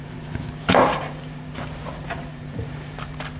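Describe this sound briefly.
Kitchen food preparation on a wooden chopping board.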